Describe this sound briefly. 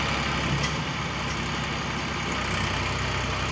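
A farm tractor's engine running steadily.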